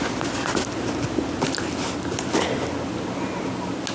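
Chocolate Labrador puppy biting and chewing at a dog toy's packaging, making a scattered series of short crackles and clicks.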